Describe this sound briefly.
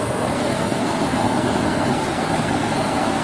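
Power-driven paddy thresher running steadily while rice sheaves are fed into its drum.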